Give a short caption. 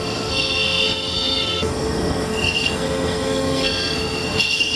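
Nakamura-Tome NTMX multitasking lathe milling a workpiece with a rotating cutter in its B-axis spindle.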